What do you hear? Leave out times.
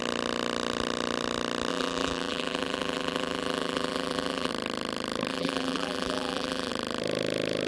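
JBL Flip 5 Bluetooth speaker playing a low bass tone loud, its ripped passive radiator pumping hard.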